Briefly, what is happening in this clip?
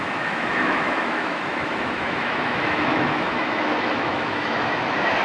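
Airbus A320 jet engines on landing approach: a steady rushing jet noise with a faint high whine, growing slightly louder as the airliner comes closer.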